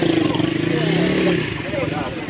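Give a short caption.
Motorcycle engines running at idle among a crowd of people talking.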